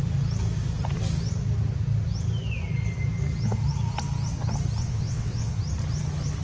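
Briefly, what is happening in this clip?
Outdoor ambience.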